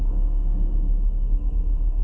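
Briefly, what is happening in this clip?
Steady low rumble of a car's engine and road noise heard from inside the cabin.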